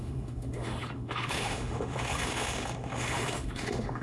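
A person drinking from a Cirkul flavour-cartridge water bottle. Faint sipping and swallowing runs for a couple of seconds in the middle, with a few small clicks.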